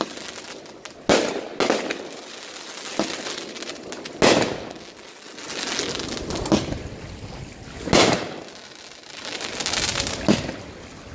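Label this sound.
fireworks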